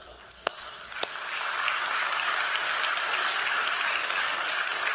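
Audience applause: a few lone claps in the first second or so, then the crowd joins in and the clapping swells and holds.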